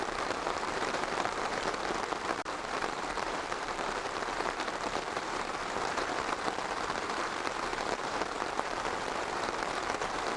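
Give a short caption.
Steady rain falling on trees, an even hiss with no breaks.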